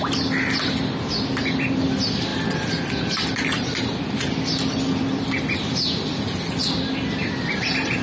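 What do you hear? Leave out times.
Duckling peeping: many short, high, falling peeps scattered throughout, over a faint steady low hum.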